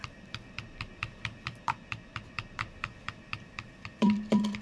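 Plastic spoon clicking against a heat-resistant glass bowl while stirring a watery mixture, about four to five light clicks a second. A little after four seconds, two harder knocks set the glass bowl ringing.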